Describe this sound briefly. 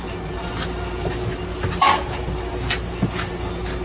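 Scattered small clicks and knocks of hands and gear handling a restrained cat on an exam table during a blood draw, over a steady faint electrical hum.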